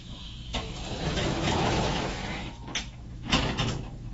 Sound effects > Objects / House appliances
Recorded a closing hotel closet door using my phone. This sound works best for manual doors rather than automatic doors, but it's your call.